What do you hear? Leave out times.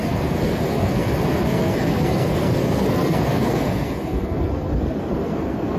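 Fast, muddy river water rushing over sandstone ledges and rocks: a steady, even rush, with some wind buffeting the microphone.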